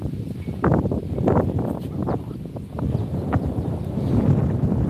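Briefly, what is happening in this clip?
Strong wind buffeting the microphone: a loud, gusting low rumble that swells and dips unevenly, with short thumps as gusts hit.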